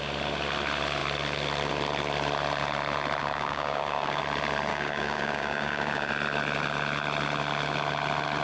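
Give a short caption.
Life Flight medical helicopter lifting off and climbing away: turbine engine and rotor running at take-off power.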